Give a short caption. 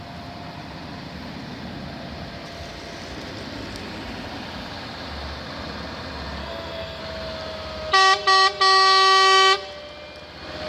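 Hi-rail truck with a Hino cab coming along the rails.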